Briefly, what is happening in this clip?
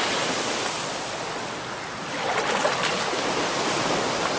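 Sea waves.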